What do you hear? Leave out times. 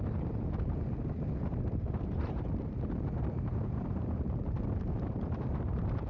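Loud, steady wind buffeting on the microphone of a Honda Africa Twin CRF1000L DCT motorcycle being ridden at about 50 km/h, mixed with the bike's engine and road noise.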